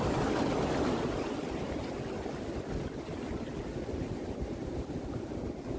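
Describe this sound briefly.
Surf washing up a sandy beach.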